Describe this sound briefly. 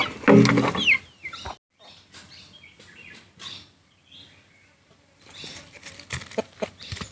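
Chickens clucking now and then, with a few loud knocks and rustling noises in between.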